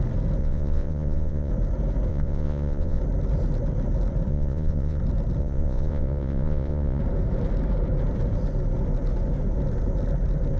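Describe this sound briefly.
Steady wind rumble over an action camera's microphone during a fast downhill ride on a Brompton folding bike, mixed with the rolling noise of its tyres on asphalt.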